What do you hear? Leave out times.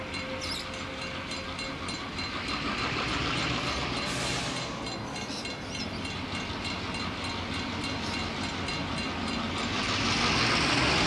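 Clyde-built EMD 42 class diesel-electric locomotives pulling away with a freight train, their V16 engines working and growing louder as they come close and pass.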